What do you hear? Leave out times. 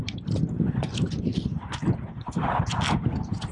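A person biting into and chewing a crisp apple close to the microphone, with irregular crunches. Wind rumbles on the microphone throughout.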